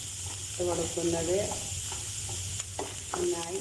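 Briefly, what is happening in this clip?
Chopped onions and green chilli sizzling in oil in a non-stick frying pan, stirred and scraped with a wooden spatula. The spatula makes short ticks and scrapes against the pan in irregular clusters over a steady frying hiss.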